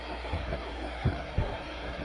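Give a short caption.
Electric pressure cooker coming up to pressure, steam hissing steadily out around the little valve button on the lid, the normal venting before the seal takes and pressure builds.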